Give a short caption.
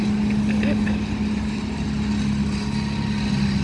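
1990 GMC TopKick leaf truck with its leaf vacuum running, a steady loud drone with a strong even hum, while leaves are raked into the intake hose.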